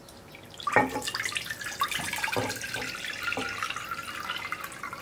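Water poured from a glass measuring cup into a pot already holding liquid, a steady splashing stream that starts about half a second in and stops shortly before the end.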